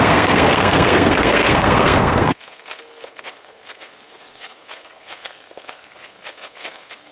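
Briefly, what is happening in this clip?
Blue plastic tarp rustling and crinkling as it is pulled and smoothed over a wire-panel hoop frame.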